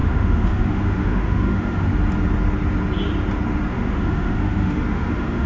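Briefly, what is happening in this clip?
A steady mechanical hum with a few held tones in it, unchanging throughout.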